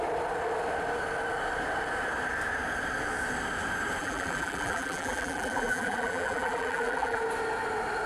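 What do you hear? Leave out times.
Interior sound of a rapidKL ART Mark III metro car running on its linear induction motors: steady rolling noise with an electric traction whine in several tones.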